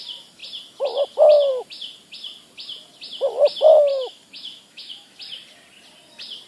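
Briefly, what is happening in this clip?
Spotted doves fighting: sharp wing slaps and flapping over a steady high whine.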